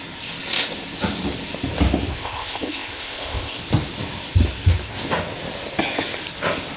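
A baby sucking and gumming a chicken drumstick: scattered soft mouth clicks and smacks, with a few low thumps around the middle.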